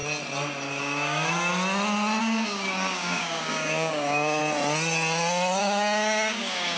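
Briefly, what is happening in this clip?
Small two-stroke gas engine of a quarter-scale radio-controlled oval race car running laps.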